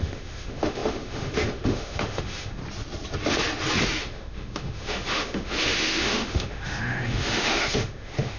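Cardboard boxes scraping and rubbing against each other as a long tripod box is slid out of its cardboard shipping carton, in several scraping strokes with a few knocks of cardboard early on.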